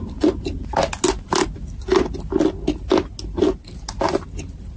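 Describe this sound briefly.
Close-miked bites and chewing of a slab of dry edible clay spread with wet clay paste.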